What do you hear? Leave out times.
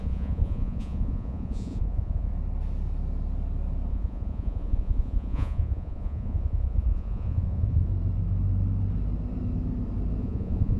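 Alexander Dennis Trident 2 Enviro400 double-decker bus heard from inside the lower deck: the diesel engine and drivetrain running as the bus drives, the engine note rising and falling. Scattered clicks, knocks and interior rattles sound throughout.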